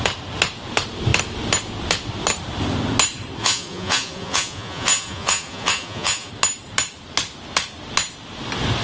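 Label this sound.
hammer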